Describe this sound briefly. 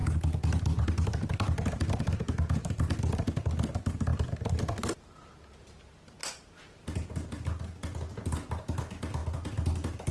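Fast typing on a MacBook laptop keyboard: a dense, uneven patter of key clicks.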